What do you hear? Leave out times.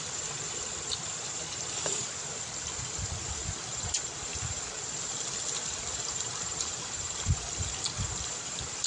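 Mouth sounds of someone eating by hand: scattered sharp clicks and smacks of chewing.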